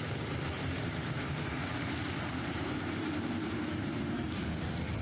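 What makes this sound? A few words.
motocross bikes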